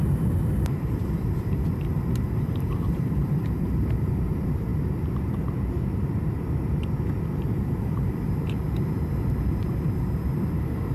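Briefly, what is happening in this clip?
Cabin noise of a Boeing 737-800 on its landing approach, heard beside its CFM56-7B engine: a steady low rumble of engine and airflow.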